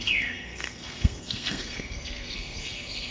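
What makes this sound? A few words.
rooster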